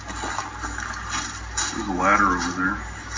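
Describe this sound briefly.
Footsteps crunching through dry leaf litter and twigs on a forest floor: a continuous, irregular rustle peppered with small snaps and crackles as several people walk.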